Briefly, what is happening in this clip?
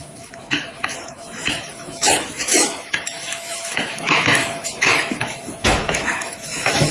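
Eating sounds.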